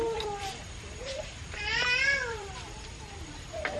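Two drawn-out, high-pitched animal calls: a held one right at the start and a rising-then-falling one about two seconds in.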